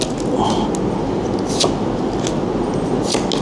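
A stack of Pokémon trading cards being handled and shuffled through by hand, with a handful of light, sharp card clicks spaced out over the few seconds.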